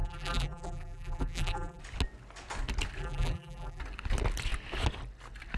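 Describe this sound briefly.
Miele front-loading washing machine drum turning during a wash, with wet laundry tumbling inside.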